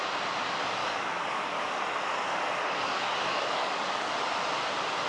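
Steady rushing roar of big Atlantic surf breaking, heard from a distance.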